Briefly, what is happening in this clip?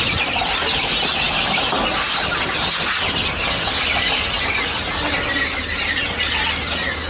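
Caged quail and chickens moving about.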